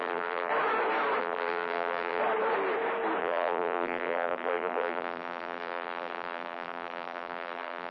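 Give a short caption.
CB radio receiving skip on channel 28.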